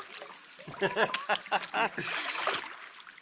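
Kayak paddle blades dipping and splashing in slow river water, with one louder splash about halfway through.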